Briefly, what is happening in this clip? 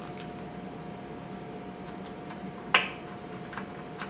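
Small clicks and ticks of a screwdriver driving screws as a strain gauge circuit board is fastened to its metal mounting bracket.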